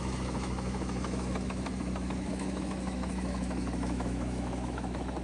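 Small crawler bulldozer's diesel engine running steadily under load as it pushes soil, with irregular clanking from its steel tracks.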